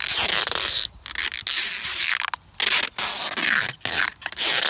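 Packing tape being pulled off its roll as it is wrapped around a firework box and its wooden stakes: a ripping screech in several long pulls with short breaks between.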